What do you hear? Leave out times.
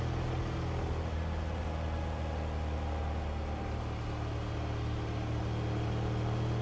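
Motorcycle engine and exhaust with an aftermarket Akrapovic header on the stock muffler, heard while riding: a steady, loud engine note that climbs slowly.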